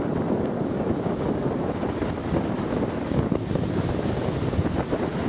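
Strong wind buffeting the microphone in gusty, ragged bursts, over the steady rush of storm waves breaking on a sandy beach.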